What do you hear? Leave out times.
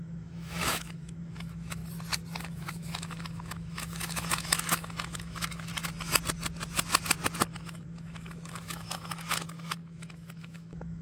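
Hands handling plastic toy vehicles over a bed of foam beads: scattered plastic clicks and clacks with some rubbing and rustling, over a steady low hum.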